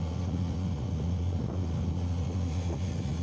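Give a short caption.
6 hp Johnson outboard motor running steadily under way, driving the boat along at an even speed, with water rushing in the wake.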